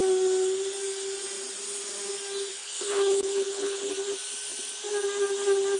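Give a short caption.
Handheld angle grinder with a sanding disc running and sanding pine.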